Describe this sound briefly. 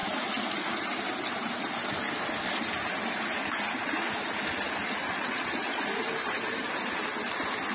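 Waterfall splashing steadily down rock into a shallow pool, a continuous even rush of falling water.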